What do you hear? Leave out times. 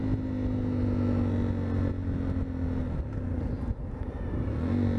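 Sinnis Terrain motorcycle engine running at a steady speed on the road, heard from the rider's position over road noise.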